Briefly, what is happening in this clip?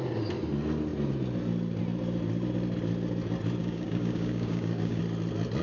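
Snowmobile engine running in place.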